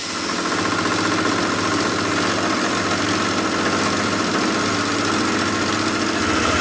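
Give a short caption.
Benchtop milling machine (Sieg X2.7L) running steadily under cut, with a low motor hum, while counterboring holes in a steel block.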